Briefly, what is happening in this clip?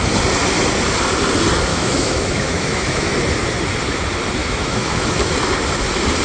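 Small waves washing in and out over a sandy shore, rising and falling slowly, with wind rumbling on the microphone.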